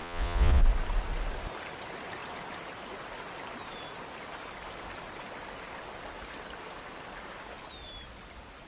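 Mountain river rushing over boulders, a steady hiss of flowing water, with faint high short chirps scattered through. About half a second in comes a loud low rumble lasting about a second.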